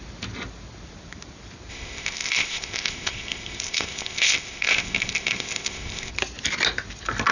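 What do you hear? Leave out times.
Hands squeezing, stretching and pulling apart slime and soft clay: irregular sticky clicks and pops, with a few louder snaps.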